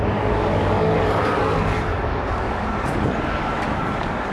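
City street traffic: a steady rumble of cars passing on the avenue, with a faint engine whine in the middle.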